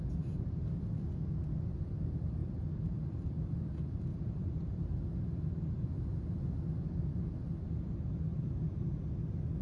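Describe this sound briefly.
Airliner cabin noise in flight: the steady low rumble of the jet engines and the airflow over the fuselage, heard from inside the cabin at a window seat beside the engine.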